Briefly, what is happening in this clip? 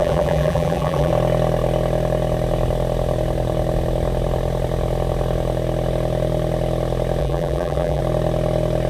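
A garage door opener runs with a steady hum as the door rises.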